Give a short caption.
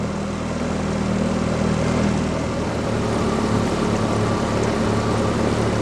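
Outboard motor of a coaching launch running at a steady pace.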